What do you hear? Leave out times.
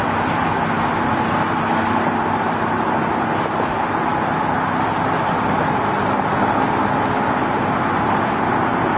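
Steady highway traffic noise.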